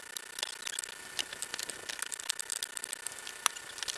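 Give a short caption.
Boiled linseed oil being wiped by hand onto charred shou sugi ban boards: an irregular, scratchy crackle of many small clicks as the hand rubs over the burnt wood surface.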